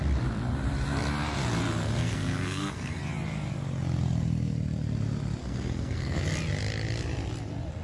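Motocross dirt bikes racing on a dirt track, engines revving up and down through the gears. A green Kawasaki passes close about three and a half seconds in, the loudest part.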